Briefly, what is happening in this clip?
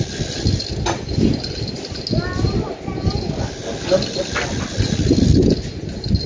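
Spinning reel being cranked to retrieve line on a fishing rod bent under load.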